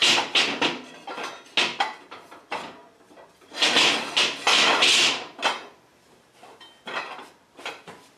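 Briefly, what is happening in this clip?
Laser-cut steel plate pieces clanking and scraping as tab-and-slot cross members are fitted into the slots of a steel welding-table top. Irregular metallic knocks and rattles come in clusters.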